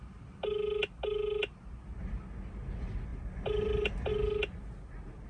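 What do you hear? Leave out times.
Australian telephone ringback tone playing through a phone's loudspeaker: a low pitched double ring, the number ringing and not yet answered.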